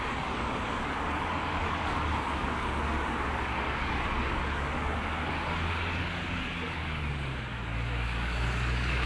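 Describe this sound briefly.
Coastal road traffic and surf.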